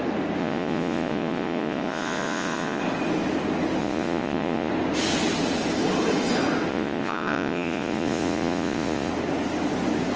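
Nagoya Municipal Subway Tsurumai Line train running, a steady loud rumble with brief high-pitched screeches about two and seven seconds in.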